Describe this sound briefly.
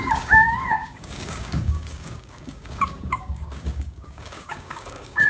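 Maltese puppies whining and yipping in short bouts of high, falling squeals while they play. Scattered light knocks and taps run between the bouts.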